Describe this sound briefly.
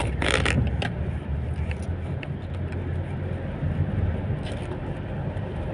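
Steady low rumble of a car heard from inside the cabin, with a few brief scrapes and knocks.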